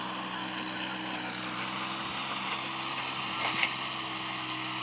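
VST Shakti compact tractor's diesel engine running steadily under load as it pulls a rotary tiller through the field. A single sharp click comes about four seconds in.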